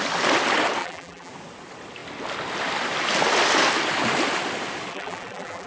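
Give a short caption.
Ocean surf.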